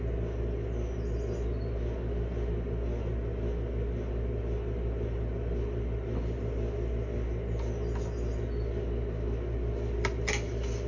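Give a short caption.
Steady low background hum.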